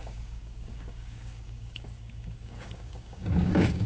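A desk drawer being pulled open, a short sliding rumble about three and a half seconds in, over a steady low hum.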